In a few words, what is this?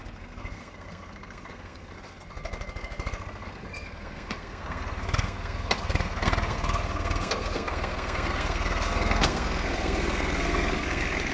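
tractor engine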